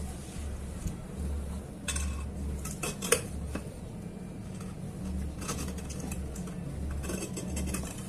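A steel scriber scratching marking lines onto hollow steel tubes, in several short scraping strokes with light metallic clinks and one sharper click about three and a half seconds in.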